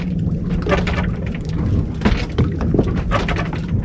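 Sea water lapping and splashing against the hull of a small fishing boat, in irregular crackly bursts over a steady low hum.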